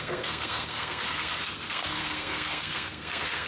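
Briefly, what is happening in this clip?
Paper towel wiping down a metal plate and fitting: a run of uneven rubbing and rustling strokes.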